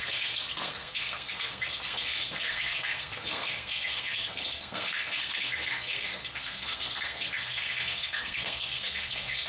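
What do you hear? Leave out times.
Hot oil sizzling and crackling steadily around a whole fish shallow-frying in a wok.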